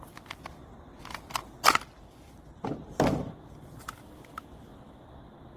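Handling noise from wiring and a plastic battery adapter: a string of light clicks and taps, a sharper click about one and a half seconds in, and a duller knock about two and a half seconds in.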